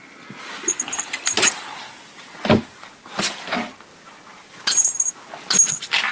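Scattered light clicks and rattles with small metallic jingling, like keys or a little bell, and two sharper knocks about four and a half and five and a half seconds in.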